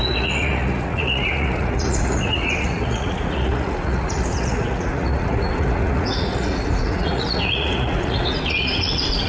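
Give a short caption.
Steady rush of flowing water, with many songbirds chirping and singing over it in short, overlapping phrases.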